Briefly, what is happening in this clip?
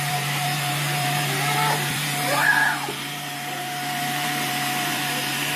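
Vacuum cleaner running steadily on carpet, a constant motor hum with a fixed whine over a hiss of rushing air.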